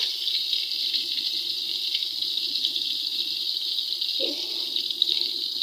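Tortang talong (whole eggplant in beaten egg) frying in hot oil in a wok: a steady hiss of sizzling, with a short knock about five seconds in as metal tongs shift the eggplant.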